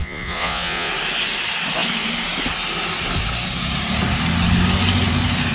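Aerosol spray can hissing in one long, steady spray of about five seconds.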